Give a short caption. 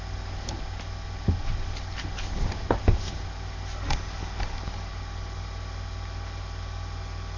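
Steady electrical hum and hiss picked up by a webcam microphone.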